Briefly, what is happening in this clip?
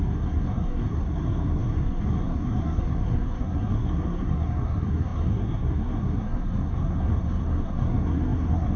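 Apollo DB-36 dirt bike engine running steadily under way, heard from the handlebars with a heavy low rush of wind.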